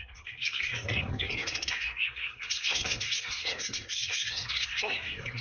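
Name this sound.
budgerigar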